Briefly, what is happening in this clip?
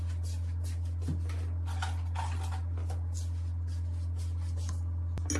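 A spoon clinks and taps against a glass measuring cup and other small glass and plastic containers as coconut oil is scooped out for homemade dog toothpaste. The clicks and knocks are scattered.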